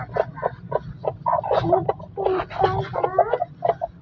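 Chickens clucking: a run of short, quick clucks, then longer, drawn-out clucking calls from about one and a half seconds in.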